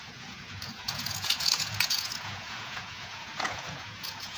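Stainless-steel bowl and spoon clinking against a ceramic bowl as boiled peas are tipped and spooned in. A burst of rapid clatter comes about a second in, with scattered single clicks around it.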